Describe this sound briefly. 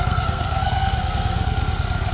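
2016 Victory Magnum's 106-cubic-inch V-twin engine idling steadily.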